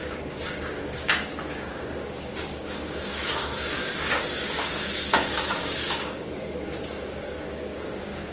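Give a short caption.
A cat playing with a toy: scattered light taps and clicks.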